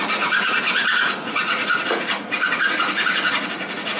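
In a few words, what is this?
hand tool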